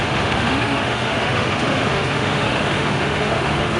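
Steady din of busy street traffic, with vehicle engines idling and running close by.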